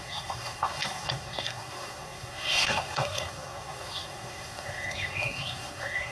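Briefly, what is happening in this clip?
A handful of sharp clicks and knocks at irregular intervals.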